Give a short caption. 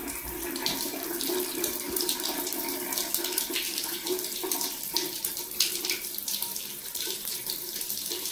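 Shower water running from a wall-mounted mixer valve with a faulty mixing cartridge, splashing onto a hand held in the spray.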